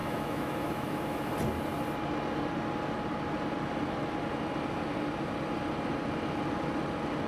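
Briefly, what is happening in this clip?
Fire engine's diesel engine running steadily.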